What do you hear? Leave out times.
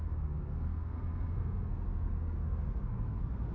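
A car driving along, with a steady low rumble of engine and road noise.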